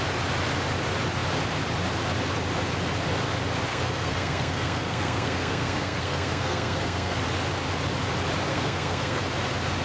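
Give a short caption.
Steady rush of water churned along a moving boat's hull and wake, mixed with wind, over a low, even engine hum.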